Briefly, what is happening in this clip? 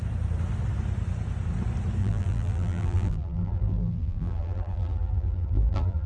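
Vintage Willys Jeep flatbed truck's engine running under way, its pitch rising and falling with the throttle.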